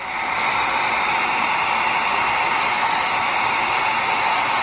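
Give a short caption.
Handheld heat gun switched on and blowing hot air over an EVA foam disc.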